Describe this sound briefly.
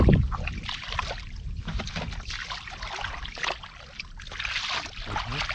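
Irregular splashing and sloshing of muddy water as someone wades and gropes by hand in a shallow, muddy rice-field puddle, with occasional bursts of low rumble.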